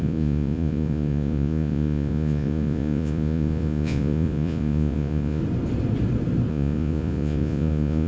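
Steady low rumble of a moving Gyeongui–Jungang Line commuter train, with a few faint clicks near the middle.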